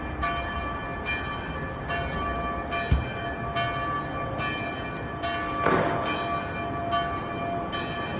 Národní, Praha-Nové Město, Czechia - Noon bells from the Saint Voršila monastery on the Václav Havel square
The bell from the turret of the nearby monastery of Saint Voršila sounded today unusually clear, accompanied by a steady rumbling of a lonesome skater and sometimes intervened by deep humming of almost empty trams.
Hlavní město Praha, Praha, Česká republika, 22 March 2020